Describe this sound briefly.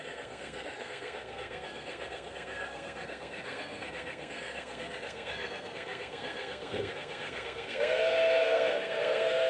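Steam train running.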